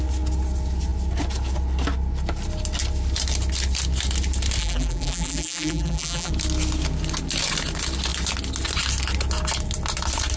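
A trading-card booster pack wrapper being torn open and crinkled by hand, with a run of sharp, crackly rips and rustles from about two and a half seconds in until near the end.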